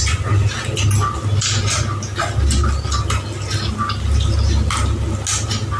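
Irregular mouth clicks and smacks of someone chewing fried chicken, several a second, over a low steady hum.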